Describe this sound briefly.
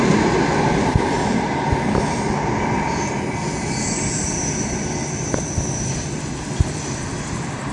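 Passenger train coaches rolling past on a curve: a steady rumble of wheels on rail with scattered sharp clacks at the rail joints and thin wheel squeal in places.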